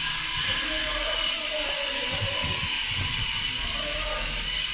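Syma S107 toy RC helicopter in flight: its small electric motors and coaxial rotors give a steady high whine and whir. A few low bumps come near the middle.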